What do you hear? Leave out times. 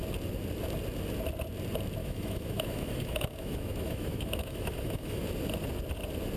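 Mazda Miata's four-cylinder engine running hard with the tyres churning through packed snow, heard as a loud, continuous, muffled rumble.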